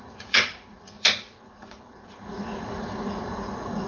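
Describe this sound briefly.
Kitchen knife cutting peeled raw potatoes on a wooden chopping board.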